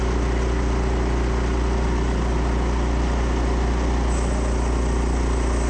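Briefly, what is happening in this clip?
Portable bandsaw sawmill's engine running steadily under load as the band blade saws along a black cherry log.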